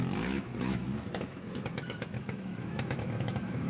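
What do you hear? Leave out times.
Trials motorcycle engine revving and blipping at low speed, the revs rising and falling again and again, with sharp clatter and knocks from the bike working over rocks and roots.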